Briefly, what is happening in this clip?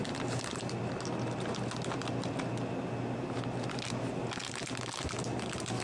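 Dry toppings such as crushed cookies, cornflakes and chocolate chips being scattered onto a crepe, in about five crackly, rustling bursts, over a steady low hum.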